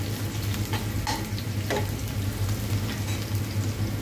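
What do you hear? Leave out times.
Sliced onions sizzling steadily in hot oil in a frying pan, with a few sharp knocks of a utensil against the pan as they are stirred.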